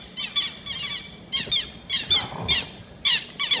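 Southern lapwings giving a rapid run of sharp, high alarm calls, each a quick falling note, about two to three a second. This is the birds mobbing a person who has come close to their ground nest.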